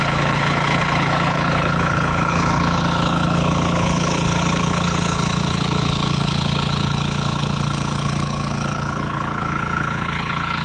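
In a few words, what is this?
power weeder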